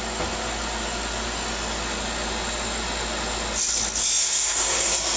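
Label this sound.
wood lathe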